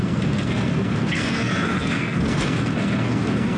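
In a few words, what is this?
bus engine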